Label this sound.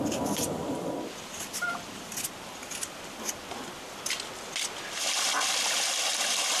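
water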